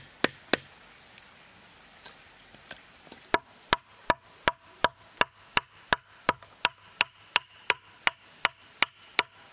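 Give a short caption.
Wooden club striking a chisel to hollow out a log.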